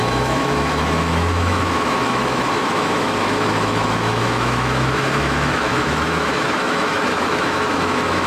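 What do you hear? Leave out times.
Supercharged BMW M54 straight-six in an E46 325ti Compact making a full-throttle power run on a chassis dynamometer. After a few shorter rises and dips.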